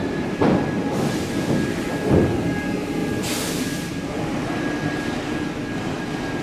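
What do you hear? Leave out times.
Factory floor noise in a catamaran assembly hall: a steady machine whine under a general din, with a few short bursts of hiss and occasional knocks and clanks.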